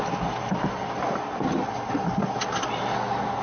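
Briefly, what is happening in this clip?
A car seatbelt being pulled across and handled, its metal latch plate giving scattered sharp clicks and knocks amid clothing rustle, over a steady hum from the car.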